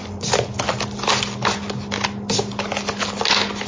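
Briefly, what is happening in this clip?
A deck of tarot cards shuffled by hand: a run of soft riffling and slapping.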